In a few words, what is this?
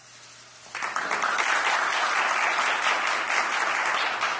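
applause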